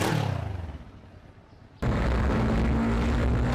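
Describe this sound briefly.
Kawasaki Ninja 650R's parallel-twin engine running while riding.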